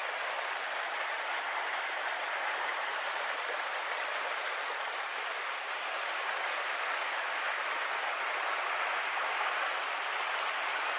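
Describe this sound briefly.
Mountain headwater stream rushing over boulders and small cascades: a steady rushing that starts a moment in and holds level.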